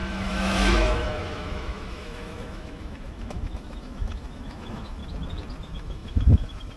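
A vehicle passing, its noise swelling and fading about half a second in, followed by a run of faint high-pitched chirps and a short low thump near the end.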